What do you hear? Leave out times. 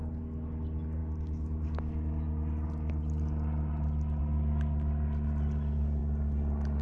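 Steady low drone of a boat engine that slowly grows louder, with a few small clicks and ticks from handling the fish and tackle.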